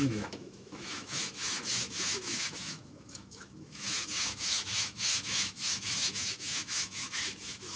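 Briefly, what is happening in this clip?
Fast, regular scratchy rasping strokes that go on with a few short breaks, with a few low coos from doves in between.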